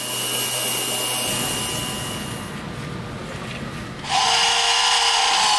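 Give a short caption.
CNC milling machine cutting an aluminium part, with a steady whine and hum.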